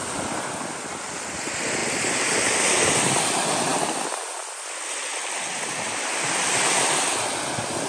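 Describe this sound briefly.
Small surf waves breaking and washing up a sand beach.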